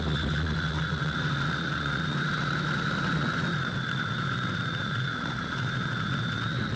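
FPV quadcopter's electric motors and propellers whining steadily at a held throttle, the pitch wavering slightly.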